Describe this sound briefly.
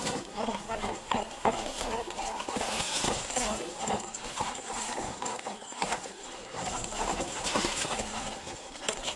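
Cube Acid Hybrid hardtail e-mountain bike rattling and knocking as its tyres roll over roots, stones and dry leaves on a downhill forest trail.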